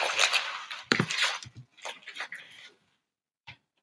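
Clear plastic trading-card pack wrappers being crumpled, then a few light knocks and taps as cards and packaging are handled. The sound dies away to near quiet after about three seconds.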